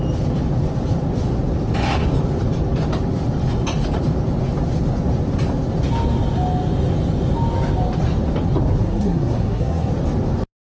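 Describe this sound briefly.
Hanshin 5500 series electric train running slowly, heard from inside the train: a steady rumble with scattered clicks and knocks from the wheels on the track, and faint squealing tones in places.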